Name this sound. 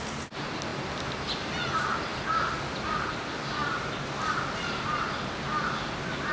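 crow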